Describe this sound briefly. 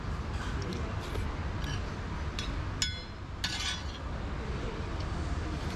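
A metal spoon clinking and scraping against a cast iron skillet: a few ringing clinks.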